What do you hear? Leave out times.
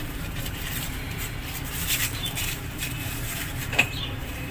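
Kittens scuffling and scratching on cardboard, giving scattered clicks and rustles, with brief high chirps now and then over a low steady hum.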